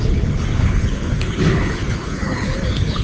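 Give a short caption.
Outdoor ambience: a steady, fluttering low rumble of wind on the microphone, with faint, scattered bird calls.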